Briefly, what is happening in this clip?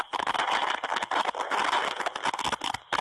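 Loud crackling, scraping noise on a telephone call, breaking up in frequent short dropouts.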